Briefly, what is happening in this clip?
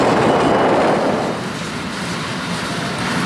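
Freight train rolling past close by: steel wheels of empty flatcars clattering steadily over the rail.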